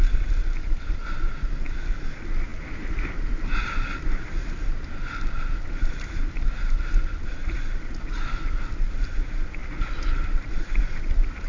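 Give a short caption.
Steady wind rumble on the microphone of a camera on a moving bicycle, mixed with the hiss of 700x32 tyres rolling on asphalt at about 25 km/h. A few sharp knocks from bumps in the path break through.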